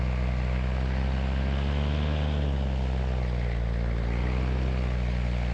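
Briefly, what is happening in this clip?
Paramotor engine and propeller running in flight, its pitch dipping and rising again a few times.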